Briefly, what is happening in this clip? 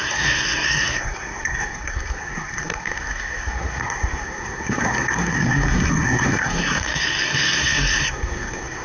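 Scuba diver breathing through a regulator underwater.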